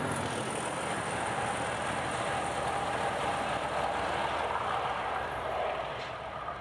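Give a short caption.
Class 37 diesel-electric locomotives with English Electric engines hauling an inspection train past at speed.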